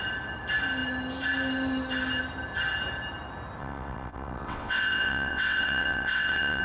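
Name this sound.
train bell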